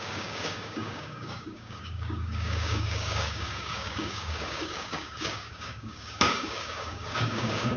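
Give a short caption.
Irregular clicks, knocks and scraping from hand tools worked on a road-sign panel while reflective sticker lettering is laid and trimmed.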